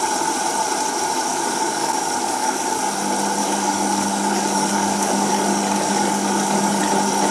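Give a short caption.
Hotpoint Aquarius WML540G washing machine tumbling its load in the rinse.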